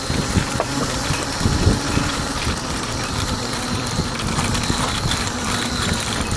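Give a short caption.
Outdoor ambience with a steady low hum of an idling vehicle engine, with scattered light knocks and taps.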